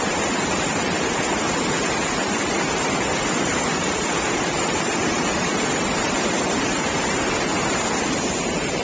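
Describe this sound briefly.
Floodwater rushing and churning down steps and along a channel: a steady, loud rush of water.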